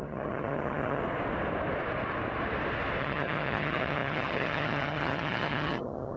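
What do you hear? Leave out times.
F-15E Strike Eagle's twin jet engines at takeoff power, a loud, steady roar that grows brighter as the jet rolls and lifts off.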